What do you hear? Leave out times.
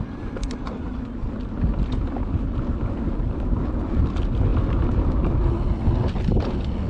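Mountain bike riding fast down a dirt trail: tyres running over dirt and roots, the bike's parts and chain rattling, with sharp knocks over bumps, and rumbling wind on the microphone.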